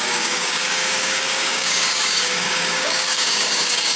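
Handheld angle grinder running with a steady whine, its disc grinding steel with a harsh hiss that grows louder twice, about two seconds in and again from about three seconds in.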